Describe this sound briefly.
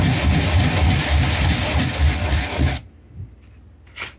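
A rusty doorknob being scrubbed by hand against coarse sandpaper.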